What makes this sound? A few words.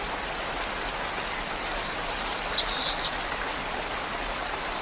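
bird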